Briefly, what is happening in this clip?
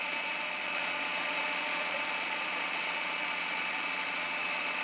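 Fire department aerial ladder truck's engine running steadily.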